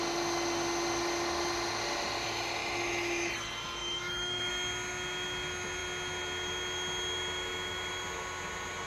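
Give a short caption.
The Bestway AlwayzAire airbed's built-in 12-volt rechargeable electric air pump starting with a rising whine, running steadily as it inflates the mattress.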